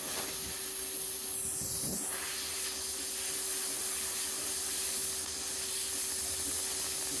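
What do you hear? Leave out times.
HHO (oxyhydrogen) torch flame hissing steadily as it heats an aluminium rivet, with a steady low hum underneath.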